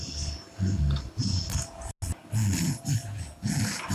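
Small dogs play-fighting, giving a run of short low-pitched grunts and breathy puffs and snorts, one after another.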